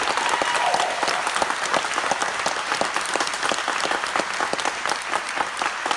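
Town-hall audience applauding, with a cheer right at the start.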